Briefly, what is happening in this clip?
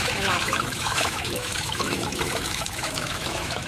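Water from a garden hose pouring and splashing into a large metal basin as a whole stingray is rinsed and rubbed by hand. Irregular splashes and sloshing come as the fish is lifted and turned in the water.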